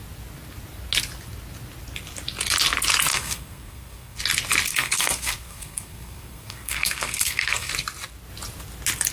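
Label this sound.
slime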